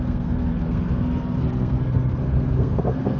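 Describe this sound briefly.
Car engine and road noise heard from inside the cabin while driving at speed.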